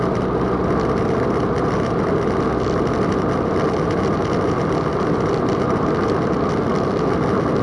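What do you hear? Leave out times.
Roland Aircraft Z602 ultralight's engine and propeller running steadily in cruise flight, an even drone heard from inside the cockpit.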